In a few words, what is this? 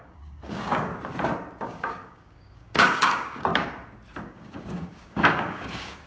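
wooden boards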